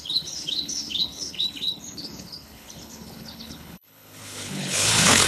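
A songbird sings quick repeated chirping phrases over the faint hum of a distant pit bike engine. About three and a half seconds in, the sound cuts out briefly, then a pit bike passes close by, its small engine revving loudly and building to a peak near the end.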